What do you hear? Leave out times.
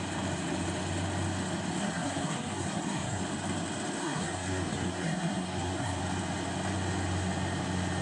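Rice combine harvester running steadily while it harvests, a constant low engine drone with the hum of its threshing machinery.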